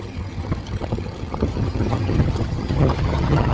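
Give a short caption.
Mountain bike being ridden along a trail.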